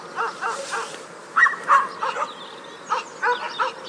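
Distant dogs barking: faint, short yapping barks coming in quick runs with brief pauses between them.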